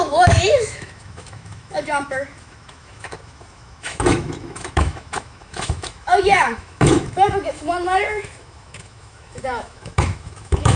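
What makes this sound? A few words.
basketball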